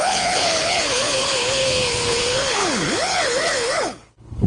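Pneumatic die grinder with a carbide rotary burr grinding the inside of a steel ring: a high whine that wavers as the burr bites and eases, sags deeply a little past halfway, then winds down and stops, followed by a brief low rumble.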